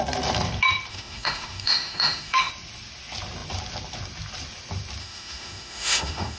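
Diced onion tipped from a bowl into a frying pan of hot oil and butter with a brief rush of sizzle, followed by five sharp, ringing clinks of the bowl and wooden spoon as the last pieces are knocked out. Then faint sizzling and the soft scrape of a wooden spoon stirring the onion in the pan.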